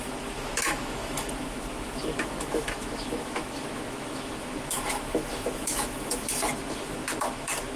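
Spoon clicking against a bowl and mango cubes dropping into a plastic blender jar: one sharp click about half a second in, then a quick run of clicks and taps in the second half.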